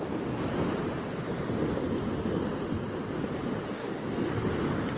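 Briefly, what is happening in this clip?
Small waves of the Sea of Azov washing onto a sandy beach.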